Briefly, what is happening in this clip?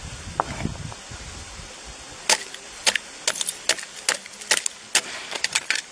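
A pointed hand tool striking clear lake ice over frozen-in gas bubbles.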